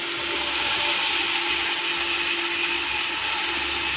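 Onion-tomato masala frying in oil in a pot, giving a steady sizzling hiss.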